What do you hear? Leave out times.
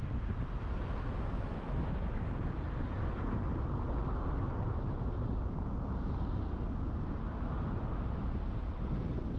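Car driving through city streets.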